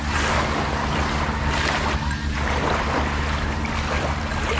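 Small waves lapping at the shore, with wind on the microphone, and a brief sharp sound near the end.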